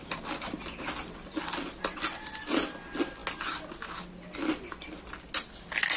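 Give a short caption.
Crisp puffed rice cracker being bitten and chewed, with short faint crunches throughout.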